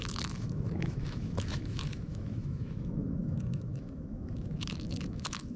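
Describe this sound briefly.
A feather-and-pom-pom cat toy on a cord is batted, bitten and dragged over a concrete wall by a cat, making scattered crunchy clicks.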